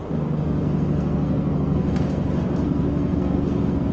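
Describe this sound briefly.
Semi-truck's diesel engine droning inside the cab as it drives at highway speed.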